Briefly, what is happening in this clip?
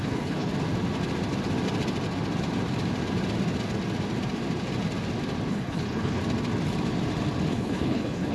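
Car engine and tyre-on-road noise heard from inside the cabin while driving steadily.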